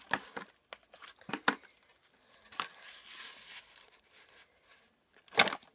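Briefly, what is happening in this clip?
Yellow tissue paper crinkling and rustling in a small cardboard box as it is handled, in short irregular bursts with quiet gaps between.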